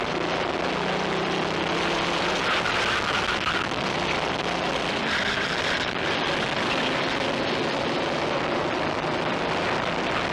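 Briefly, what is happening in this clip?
A racing kart at speed heard from onboard: a steady rush of wind and road noise over the microphone, with the engine note faintly rising and falling as the kart goes through the corners.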